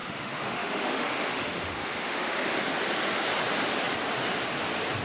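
Pacific Ocean surf breaking and washing up a sandy beach in a steady rushing wash, with wind rumbling on the microphone near the end.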